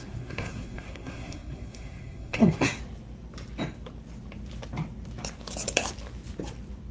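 A spoon knocking and scraping against a stainless steel mixing bowl as glue slime is stirred, with scattered clicks and knocks, the loudest a pair about two and a half seconds in.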